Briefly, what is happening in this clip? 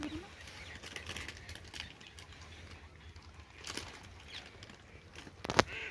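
Scattered, faint calls of waterbirds over a wetland, short and irregular.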